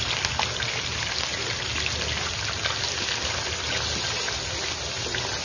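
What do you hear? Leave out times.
Raw chicken pieces frying in hot oil in a wok: a steady sizzle with many small crackles and spits.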